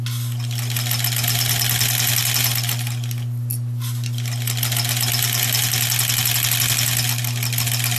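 Sewing machine stitching fabric strips in two runs of rapid, even stitches, with a brief stop between them. A steady low hum sits underneath.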